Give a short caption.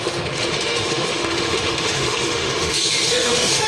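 Hot water pouring from a jug into an aluminium pressure cooker of fried kidney beans and masala.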